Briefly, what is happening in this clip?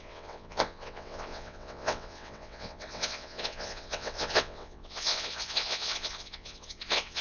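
Foil blind bag crinkling as it is pulled out of a cardboard toy package and torn open at the top, with small clicks and rustles.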